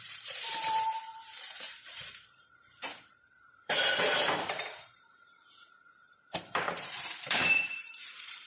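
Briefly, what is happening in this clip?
Food-preparation handling noise: plastic gloves and a plastic bag rustling and crinkling, with occasional clinks of dishes, coming in irregular bursts with short pauses between them.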